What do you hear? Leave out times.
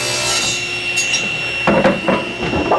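Table saw ripping a walnut board with a steady whine.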